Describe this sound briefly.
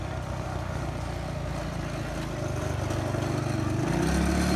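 Off-road go-kart engine running as the kart drives closer, getting steadily louder.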